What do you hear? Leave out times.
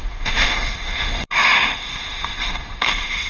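Snowboard sliding and carving over packed snow, with wind buffeting the camera's microphone as a low rumble.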